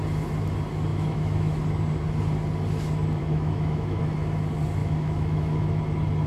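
A steady low hum from a background appliance or fan, with a couple of faint light clicks from metal spoons scooping and spreading melted chocolate.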